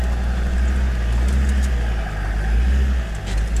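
Off-road vehicle's engine and drivetrain droning steadily at low speed, heard from inside the cabin, with a few faint ticks near the end.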